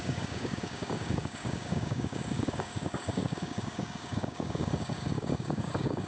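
Wind buffeting the microphone high up on a crane: a loud, irregular rumble, with a faint steady mechanical hum underneath.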